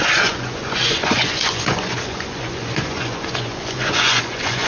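Pages of a paper sticker book being flipped and handled: soft rustling of paper in several spells, with two light taps about a second apart midway.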